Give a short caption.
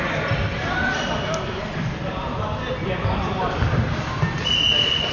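Dodgeballs being thrown, bouncing and hitting on an indoor court in a large sports hall, a run of irregular thuds and smacks under players' distant shouts and chatter.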